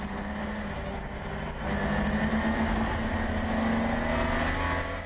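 Straight-piped BMW E30 325is straight-six racing engine running hard, heard from inside the cockpit: a loud, steady engine note that climbs in pitch and level about two seconds in, then fades near the end.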